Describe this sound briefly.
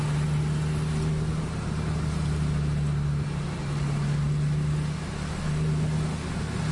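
Car engine heard from inside the cabin, running steadily under load.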